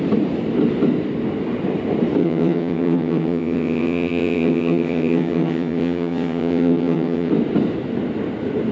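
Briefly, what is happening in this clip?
E235 series commuter train departing, its cars rolling past with a steady rumble and the clatter of wheels over rail joints.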